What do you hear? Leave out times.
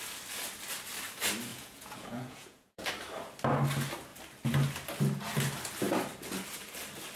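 Unpacking noise: rustling plastic wrapping and styrofoam packing being handled, with clicks as microscope parts are lifted out.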